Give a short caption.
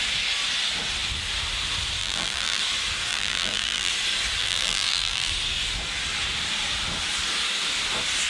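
Steady, loud steam hiss from GWR Castle Class 4-6-0 steam locomotive 5029 Nunney Castle standing at a station platform, with a low rumble underneath.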